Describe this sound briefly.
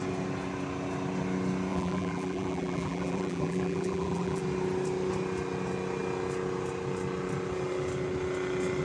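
Passenger train moving slowly out of a station, heard from aboard.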